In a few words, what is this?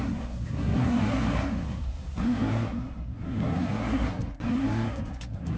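car engine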